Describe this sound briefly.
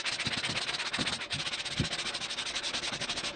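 Sandpaper on a hand sanding block rasping across cured body filler on a VW Beetle body panel, in quick back-and-forth strokes with a few short pauses. The filler is being block-sanded over a guide coat to show its high and low spots.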